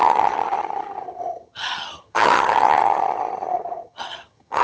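A woman blowing through pursed lips to imitate the wind: long breathy whooshes, each with a faint whistle-like tone that slowly falls in pitch, with a quick in-breath between them. There are two full whooshes, and a third begins near the end.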